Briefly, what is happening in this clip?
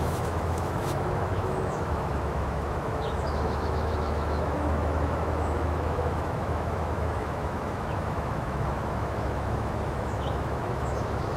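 Outdoor ambience.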